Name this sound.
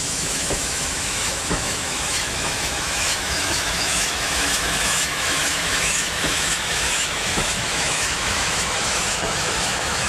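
steam locomotive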